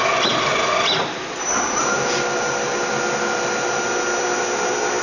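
1989 YCM Supermax TC-2 CNC lathe running its program in automatic mode. First comes a mechanical whir with a couple of clicks; then, about one and a half seconds in, a steady whine with several constant pitches as the spindle turns the chuck.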